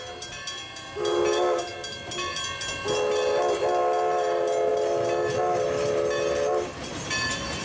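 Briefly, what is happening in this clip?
Steam whistle of Everett Railroad's Alco locomotive No. 11 sounding a series of long and short chime blasts as the engine reaches a road crossing, the grade-crossing whistle signal. Between and under the blasts the locomotive hisses and rumbles as it passes close by.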